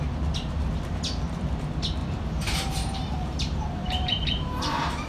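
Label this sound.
birds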